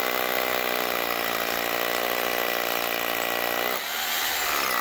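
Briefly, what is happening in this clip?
Corded Bosch Bulldog Extreme rotary hammer drilling through a wooden sill plate into a concrete slab for anchor holes.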